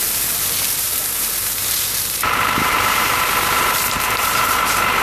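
Burning brush crackling and hissing. About halfway through it switches abruptly to a louder, steady engine drone with a high whine and scattered clicks.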